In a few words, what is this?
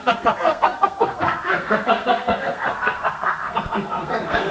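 laughter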